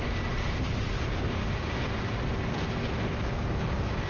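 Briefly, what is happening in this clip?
John Deere 7700 Turbo combine running while harvesting corn: a steady turbo diesel engine hum over a constant rushing noise.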